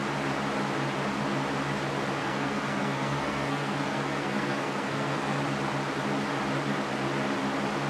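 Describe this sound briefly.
Electric fan running steadily: an even rush of moving air over a constant low motor hum, unchanging throughout.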